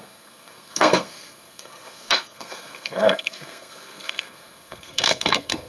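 Metal tools and parts handled on a workbench: a few separate knocks and clinks, then a quick run of clicks near the end.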